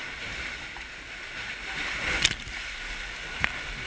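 Sea water sloshing and surging against rock in a sea cave, a steady rushing wash. Two short sharp clicks come about two and a half and three and a half seconds in.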